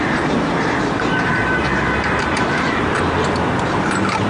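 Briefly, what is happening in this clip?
Hand tools clinking on the open cylinder head of a Caterpillar 3412 diesel engine: a few sharp metal clicks.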